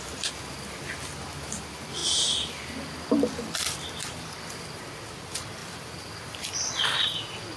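Macaques moving over dry leaf litter: scattered sharp clicks and crackles of the leaves, with a few short high-pitched chirps.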